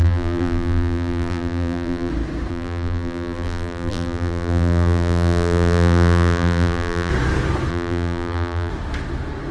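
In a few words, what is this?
motor scooter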